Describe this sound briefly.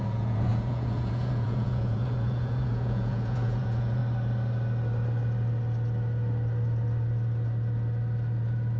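Crawler bulldozer's diesel engine running steadily with a low, even hum while it pushes sand.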